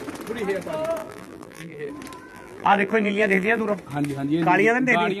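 A flock of domestic tippler pigeons cooing. A brief burst of sharp rustling comes at the very start, and a man's voice talks over the birds in the second half.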